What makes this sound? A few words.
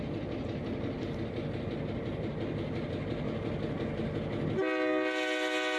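train horn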